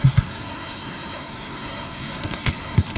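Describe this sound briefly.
Typing on a computer keyboard in short bursts of quick keystrokes.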